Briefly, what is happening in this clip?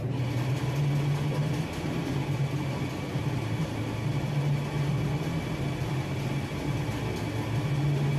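Farsoon eForm selective laser sintering 3D printer running.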